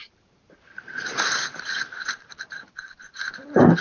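Irregular crackling and crunching noise close to a participant's open microphone over the video call, starting about a second in, with a louder burst near the end.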